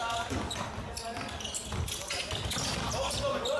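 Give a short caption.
A futsal ball being kicked and bouncing on a wooden sports-hall floor.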